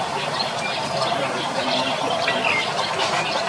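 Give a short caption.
Small birds chirping in short, scattered calls over a steady outdoor background.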